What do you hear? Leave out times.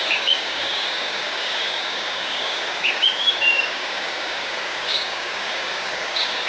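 Outdoor ambience.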